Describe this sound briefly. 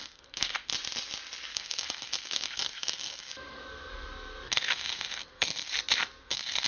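Stick-welding arc crackling in short, stop-start bursts as a nut is welded onto the steel air compressor tank.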